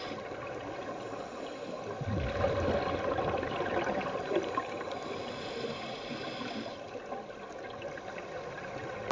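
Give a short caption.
Scuba regulator exhaust bubbles heard underwater.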